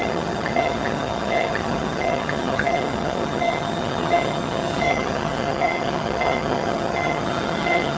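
Patient monitor's pulse oximeter beeping with each heartbeat: short, even beeps a little under one and a half a second, over a steady background hum of equipment.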